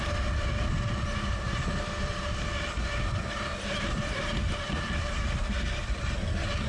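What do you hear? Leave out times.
Traxxas TRX-4 RC crawler driving over rough grass, heard from a camera riding on the truck: its electric motor and gearbox whine, shifting in pitch with the throttle, over a heavy rumble from the tires and chassis on the bumpy ground.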